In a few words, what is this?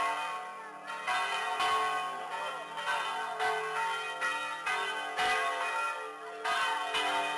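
church bell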